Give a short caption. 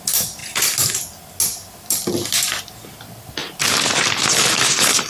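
Sheets of paper rustling and shuffling in irregular bursts as documents are leafed through and moved about on a desk, with a few light knocks.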